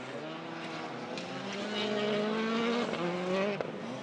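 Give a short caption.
Rallycross cars racing: several engines revving hard, their pitch rising and falling through gear changes and corners.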